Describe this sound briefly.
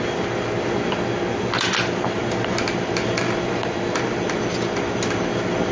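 Sharp metallic clicks and clacks, about half a dozen at irregular intervals, from a Tikka T3x bolt-action rifle being handled.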